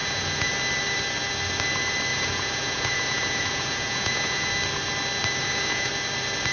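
Steady hiss with a constant electrical hum from the Cessna 172's cockpit intercom feed while the plane taxis, its engine kept low beneath the hiss.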